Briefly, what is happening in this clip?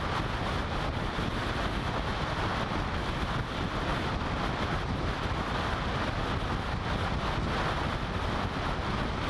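Steady wind rush buffeting the microphone of a camera mounted on the outside of a car, over the tyre and road noise of the car driving at highway speed.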